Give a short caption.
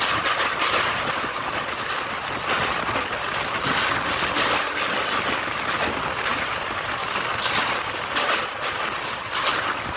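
Moving passenger train heard from an open coach window: a steady rush of wind and wheel-on-rail rolling noise, with many short clicks and knocks from the wheels running over the track.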